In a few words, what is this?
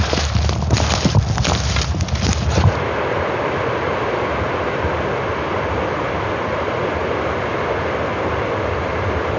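footsteps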